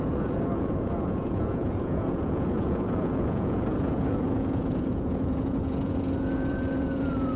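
Patrol car driving at about 118 mph, heard inside the cabin: a loud, steady rush of wind, tyre and engine noise, with a steady hum joining about halfway through. Near the end a high tone rises and then glides down.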